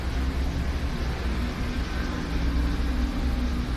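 Steady low hum with a faint even hiss underneath.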